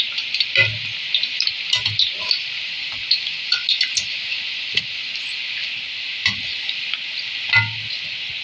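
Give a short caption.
Balushahi deep-frying in hot ghee: a steady sizzle, broken by sharp clicks and soft knocks from a wire skimmer stirring them gently in the aluminium karahi.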